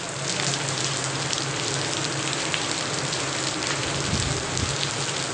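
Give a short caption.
Rain falling steadily onto a wet concrete yard: a constant hiss with many close drop splashes.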